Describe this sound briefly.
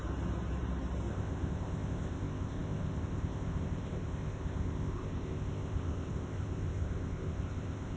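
Road and wind noise of a moving car picked up on a phone inside the cabin: a loud, steady rumble heavy in the low end.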